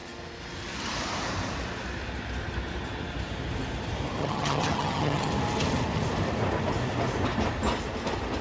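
Hiroshima Electric Railway streetcars running through a street-track curve: the rumble of steel wheels on the rails, with clicks over rail joints and crossings. It swells from about half a second in as a car passes close by.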